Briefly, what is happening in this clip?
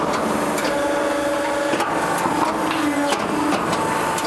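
Metal-roofing crimping machine running: a steady mechanical clatter with many short clicks and knocks, and a pitched motor whine that comes and goes.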